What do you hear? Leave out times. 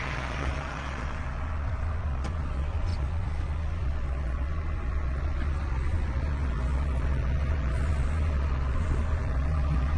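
The 2012 Iveco 6x2 crane truck's diesel engine idling steadily, heard from inside the cab as a low, even hum.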